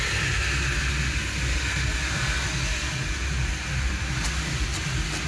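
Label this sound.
car blower fan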